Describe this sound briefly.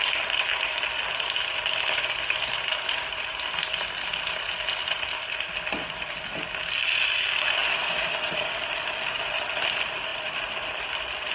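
Breaded chicken strips frying in shallow hot oil in a stainless steel pan: a steady sizzle with fine crackling as the pieces are turned over one by one with a fork.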